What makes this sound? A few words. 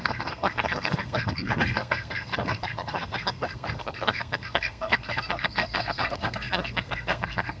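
duck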